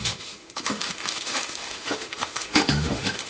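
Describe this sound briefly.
Plastic bags crinkling and rustling as a hand rummages through them, with scattered small clicks and knocks.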